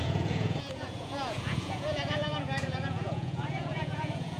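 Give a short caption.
A motorcycle engine running at idle close by.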